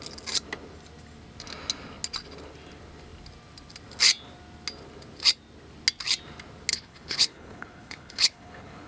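Steel blade of a root pruning shear drawn across a handheld sharpening stone in a dozen or more short, separate scraping strokes, all in one direction, to hone a fine edge. The strokes grow louder from about three and a half seconds in.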